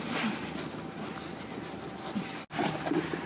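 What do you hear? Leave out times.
A short scuffle over a gift box: handling knocks and rustling.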